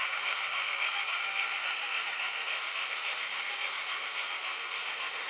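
HO scale model freight train running past, a steady mechanical clatter and rattle of the boxcars rolling on the track. The sound changes abruptly just before the end.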